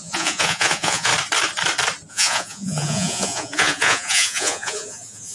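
Plastic blister pack being handled: quick irregular clicks and crackles, in two busy spells and thinning near the end.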